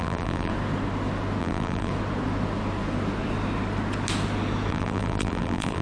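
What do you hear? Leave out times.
Steady low hum with even background noise, like a fan or air conditioner running in a small room.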